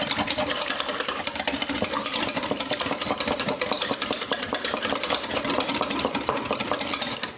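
Wire whisk beating a liquid maple-syrup glaze in a glass bowl, its wires clicking rapidly against the glass in a fast, even rhythm that stops near the end.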